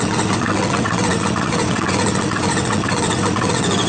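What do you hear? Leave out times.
Jeep engine running steadily during a tow-strap recovery in mud.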